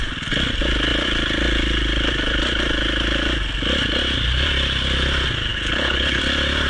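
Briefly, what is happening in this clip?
Dirt bike engine running hard along a rough trail, the throttle opening and closing through the turns, with scraping and clattering from the bike over the ground and a low rumble of wind on the helmet-mounted microphone.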